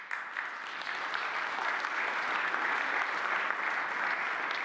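Audience applauding: many people clapping at an even, steady level.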